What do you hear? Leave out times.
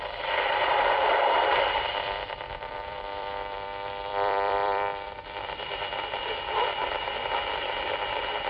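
Unitra Eltra Donald MOT-763 pocket transistor radio hissing and crackling through its small speaker as it is tuned across the long-wave band, picking up only interference.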